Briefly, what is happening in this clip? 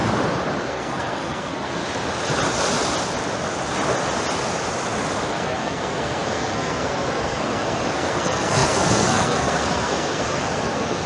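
Sea waves washing in.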